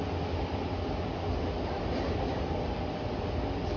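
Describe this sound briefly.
Hankyu Takarazuka Line commuter train running between stations, heard from inside the car at the doors: a steady rumble of wheels on rail and traction motors.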